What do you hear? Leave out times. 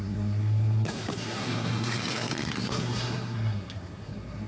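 Aerial fireworks shells bursting.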